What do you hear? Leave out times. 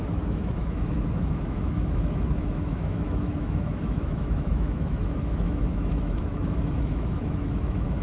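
Steady low drone of a truck's engine and tyres heard from inside the cab at highway speed.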